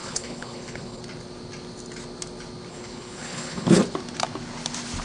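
Steel spring clamps of a battery charger being handled and clipped onto a car battery: a few light metallic clicks and a louder clatter about four seconds in, over a faint steady hum.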